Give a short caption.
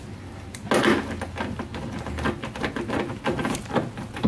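Irregular light clicks and knocks of hands handling a refrigerator's plastic water inlet valve and its metal mounting bracket, a few sharper knocks among them, over a faint low hum.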